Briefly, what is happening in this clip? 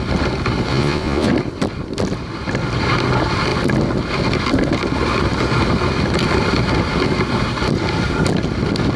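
Dog sled gliding over a snow trail: a steady scraping rush of the runners on snow, broken by frequent irregular knocks and rattles from the sled as it rides over the bumps.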